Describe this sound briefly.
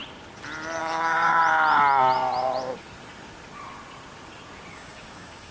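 A tiger calling.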